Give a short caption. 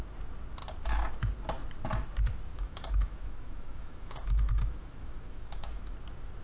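Computer keyboard keys pressed in short irregular clicks while a 3D model is edited in Blender, including a Shift+S shortcut.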